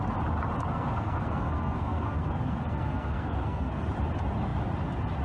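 Steady low rumble of outdoor road-traffic noise, even throughout with no distinct events.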